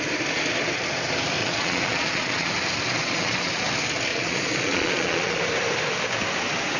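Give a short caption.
Steady rain falling on corrugated metal roofing and sheeting, with runoff pouring off the roof edge and splashing onto a metal sheet.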